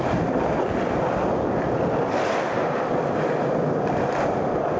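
Skateboard wheels rolling steadily over a smooth floor, a continuous rumble, with a few faint scuffs as the rider pushes.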